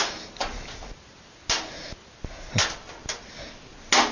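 Clunks and scrapes of a sheet-metal grill cart cabinet being handled, about six short bursts spread across a few seconds.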